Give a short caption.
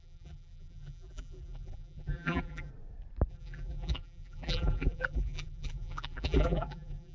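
Water sloshing and gurgling around a camera at the sea surface and just below it. Scattered sharp knocks and splashes cut through.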